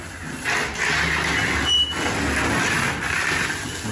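Paint roller on an extension pole rolling wet sealer onto a plastered wall: a rough, wet rasping that starts about a second in and fades near the end.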